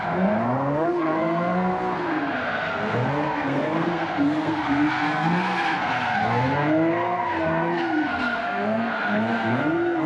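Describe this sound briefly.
Car engine revving up and down over and over, with the tires screeching as the car spins donuts.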